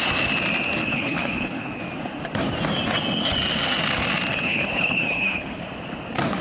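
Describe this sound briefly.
Aerial fireworks display: a steady run of sharp bangs from shells launching and bursting over continuous background noise.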